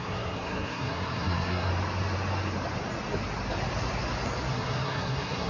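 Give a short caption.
Road and engine noise heard from inside a moving vehicle at highway speed.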